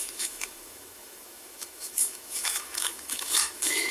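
Packaged earrings being handled: faint rustling of clear plastic bags and cardboard backing cards, with a few short, sharp clicks in the second half.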